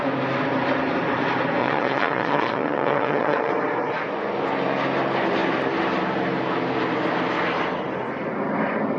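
A formation of propeller trainer aircraft and small jet trainers passing overhead, their engines droning steadily together. The sound thins out a little about seven and a half seconds in.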